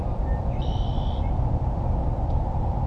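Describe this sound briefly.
Steady wind noise buffeting the microphone, with a few short bird calls scattered over it.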